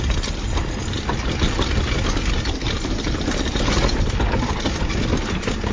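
Mountain bike rolling fast down a dry dirt trail: steady tyre and wind rumble with constant rattling and clattering from the bike over rough ground.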